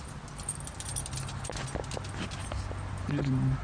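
Camera handling noise: scattered light clicks and rattles of a phone and GoPro being held and moved, over a low steady hum. A short voice sound comes near the end.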